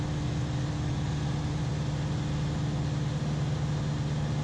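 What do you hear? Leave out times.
A small aircraft's engine drones loudly and steadily, heard from inside the cabin in flight, with a deep hum.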